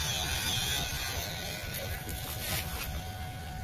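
MN99S 1/12-scale RC crawler driving over riverbank gravel: the small brushed electric motor's faint steady whine and its tyres on the stones, over a steady hiss and a fluttering low rumble.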